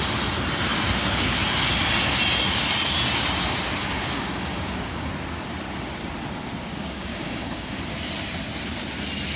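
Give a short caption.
Freight cars of a Canadian National train rolling past on a curve.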